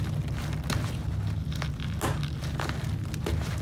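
Plastic clicks from a Therm-a-Rest NeoAir XTherm WingLock valve as its cap is pressed on and off to test the fit after the tight rim was scraped down, with the pad's fabric crinkling under the hands. Three sharp clicks, the loudest about two seconds in.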